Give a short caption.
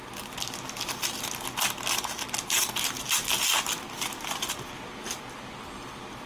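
Foil trading-card pack wrapper crinkling and crackling as it is torn open and the cards are pulled out.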